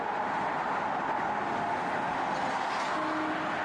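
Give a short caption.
Road noise inside a moving car's cabin.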